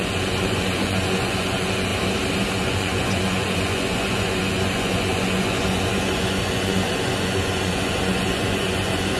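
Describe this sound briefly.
Soldering fume extractor fan running: a steady rush of air with a low hum.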